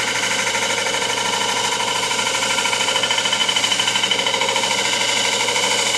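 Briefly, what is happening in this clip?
A turning tool cuts the outside of a spinning black walnut bowl on a midi wood lathe, giving a loud, rough, rapidly pulsing cutting noise over the lathe's steady hum.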